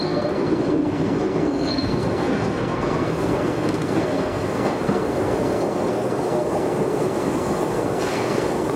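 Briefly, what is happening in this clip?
A TTC H5 Hawker Siddeley subway car heard from inside while it runs through the tunnel: a loud, steady rumble of wheels on rail with a low hum.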